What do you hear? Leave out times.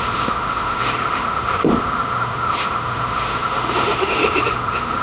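Cardboard gatefold LP jacket being handled and folded open.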